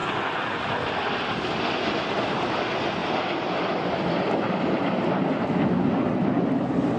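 Engine noise of a fixed-wing display aircraft flying past, a steady noisy rush that grows louder over the last couple of seconds.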